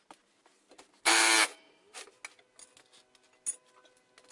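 A short burst from a DeWalt impact wrench, spinning for about half a second with sudden start and stop. Light handling clatter and one sharp click follow a couple of seconds later.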